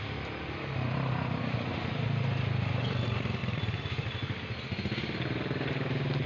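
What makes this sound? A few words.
engine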